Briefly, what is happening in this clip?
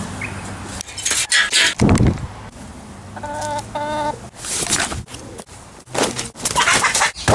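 Domestic chickens clucking.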